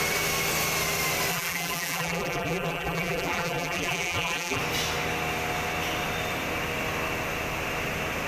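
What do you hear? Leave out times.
Steady factory machinery noise.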